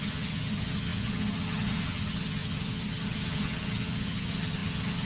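Gas-engine pressure washer running steadily, its engine hum under the loud, even hiss of the high-pressure spray blasting grime off aggregate concrete.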